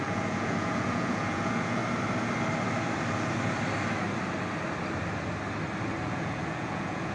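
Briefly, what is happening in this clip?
Heavy truck's diesel engine running steadily under load as the truck crawls forward at low speed, towing a trailer carrying a crane.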